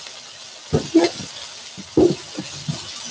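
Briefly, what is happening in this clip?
Cauliflower greens sizzling in butter in a non-stick electric skillet, a faint steady hiss, broken by a few short clicks and knocks.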